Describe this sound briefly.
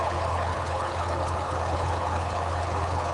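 Cessna 206's six-cylinder piston engine and propeller at idle during the landing rollout, heard inside the cabin as a steady drone.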